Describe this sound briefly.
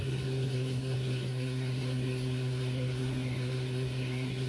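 Honda 40 hp four-stroke outboard motor running at speed, with water rushing and splashing along the hull and wake.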